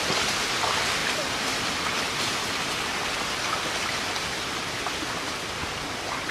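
Shallow muddy water splashing and trickling steadily as people wade through it, with a few small scattered splashes.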